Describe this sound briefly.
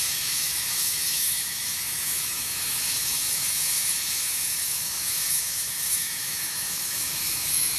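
UH-60 Black Hawk helicopter running on the ground while it warms up before takeoff: its twin turboshaft engines make a high, steady whine over the turning main rotor. The sound stays even throughout.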